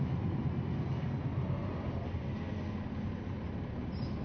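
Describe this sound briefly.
Heard on board a 2011 NABI 40-SFW transit bus: its Cummins ISL9 inline-six diesel and ZF Ecolife six-speed automatic transmission running with steady road noise.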